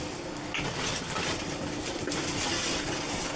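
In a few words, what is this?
knocks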